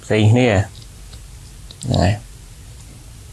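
A short spoken word, then a few faint clicks and a soft, brief voiced sound a little after one and a half seconds in.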